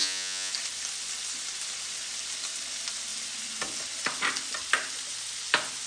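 Diced chicken breast frying in a pan over high heat, a steady sizzle. A few sharp clicks and taps come about four to six seconds in.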